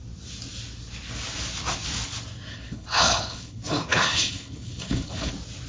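Rustling of a cotton dress being pulled down over the body and its straps adjusted, with two louder brushes about three and four seconds in, over a low steady hum.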